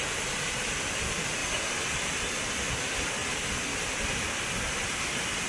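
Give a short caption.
Waterfall cascading over rocks: a steady rush of falling water.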